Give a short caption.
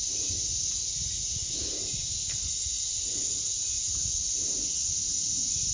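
A steady high-pitched hiss.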